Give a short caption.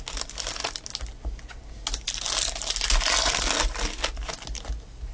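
Football trading cards handled and flipped through by hand.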